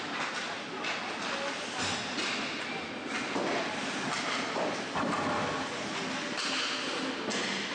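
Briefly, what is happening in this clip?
Ice hockey play in an indoor rink: skates scraping the ice and sticks and puck knocking.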